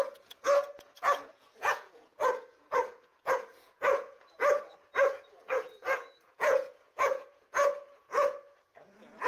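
A dog barking over and over at a steady pace, about two barks a second, with a brief pause near the end.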